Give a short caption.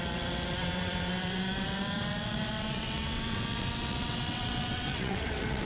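Two-stroke racing kart engine under power, heard from the kart itself.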